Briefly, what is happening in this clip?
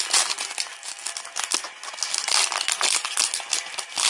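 Foil wrapper of a Pokémon Sword and Shield booster pack crinkling and tearing as it is ripped open by hand, in irregular sharp crackles.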